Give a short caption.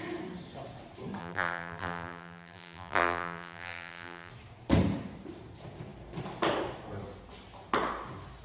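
Spectators clapping.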